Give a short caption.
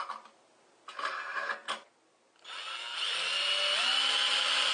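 Cordless drill with a small bit boring a hole through the side of a thin steel paint can.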